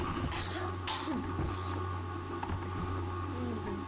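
A loud, steady low hum from the webcam's microphone, with a few short breathy, hissing noises and faint scraps of voice as the camera is moved.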